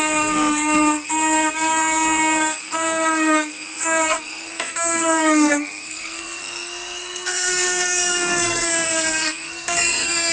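Corded Ryobi rotary tool running with a lighter's flint-striker wheel as a burr, grinding into a plastic strip. The motor whines steadily, and the grinding grows louder in repeated short passes as the plastic is pressed on, with the pitch sagging slightly under the load.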